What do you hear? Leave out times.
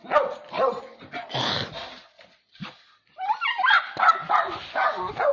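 A dog barking and yipping in rapid bursts at a wild cat it is attacking.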